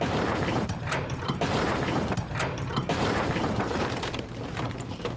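A caravan-like shed dropped onto a Toyota Hilux pickup and smashing apart: a long run of crashing, splintering and breaking impacts.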